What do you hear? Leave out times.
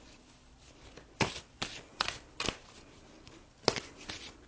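A deck of oracle cards being shuffled by hand.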